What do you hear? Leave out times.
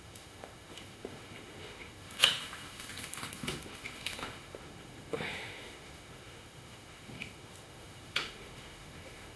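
Eating by hand: chewing and wet mouth sounds of soft banku and fried fish.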